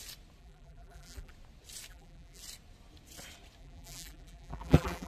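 A knife slicing through a raw red onion held in the hand: about seven crisp cuts, roughly three every two seconds, with one louder knock about four and a half seconds in.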